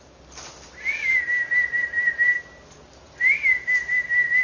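Two warbling whistles, each a short rising note that settles into a wavering held tone about a second and a half long, the second starting about a second after the first ends. A brief soft rustle comes just before the first whistle.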